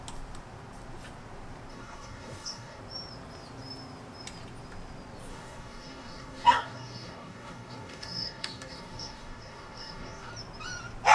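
A dog gives a quick run of loud barks near the end, after a stretch of high, thin repeated chirps and a sharp call about halfway through. Faint clicks and taps are scattered through it.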